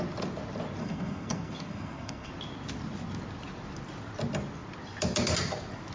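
Hands working on a kitchen faucet's fittings and corrugated hoses under a sink during a faucet repair: small scattered clicks and knocks, with a short burst of louder clattering clicks about five seconds in.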